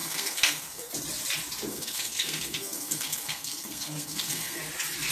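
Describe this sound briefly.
Water running steadily from an electric shower head and splashing in a tiled shower stall.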